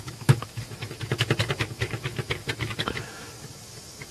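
Small precision screwdriver turning a screw into the plastic truck mount of a model freight car: a quick run of light clicks, one sharper near the start, stopping about three seconds in.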